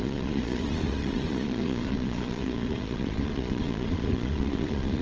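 Steady low background hum, with no handling sounds.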